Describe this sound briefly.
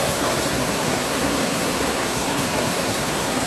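Waterfall pouring down a rock face into a plunge pool: a steady, unbroken rush of falling water.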